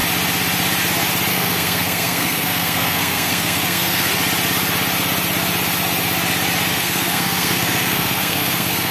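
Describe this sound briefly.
A band sawmill running steadily and sawing a pine log lengthwise: a continuous loud whir of the saw blade and its drive, with no breaks.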